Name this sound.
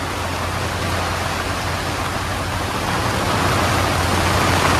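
rain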